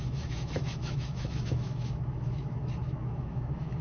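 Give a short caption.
Quick scratchy rubbing strokes on a shoe sole as dye is smeared onto it, over a steady low hum.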